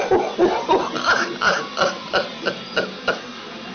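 A person laughing hard right at the microphone: about a dozen sharp bursts, some three a second, fading out over about three seconds.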